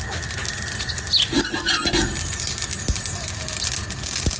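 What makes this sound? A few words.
mustard seeds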